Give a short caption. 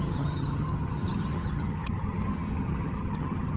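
A steady low rumble with a motor hum, typical of a bass boat's electric trolling motor working along the bank.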